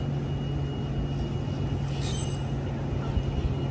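Steady low mechanical hum of a running engine or machine, with a brief high squeak about two seconds in.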